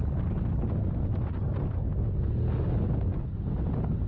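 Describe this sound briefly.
ATV engine running steadily as the quad rides along a rough gravel trail, with heavy wind buffeting on the microphone and frequent jolts and rattles from the bumps.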